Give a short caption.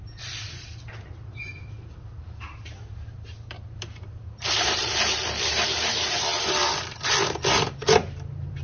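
Milwaukee cordless electric ratchet running a bolt in on a rear differential brace.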